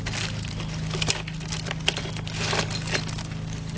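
Old steel Welsh (freeze) plugs clinking together as a hand rummages through them in a plastic bag: a run of small, irregular metallic clinks. A steady low hum runs underneath.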